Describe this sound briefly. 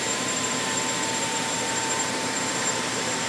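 Steady, loud drone of dry-dock industrial machinery.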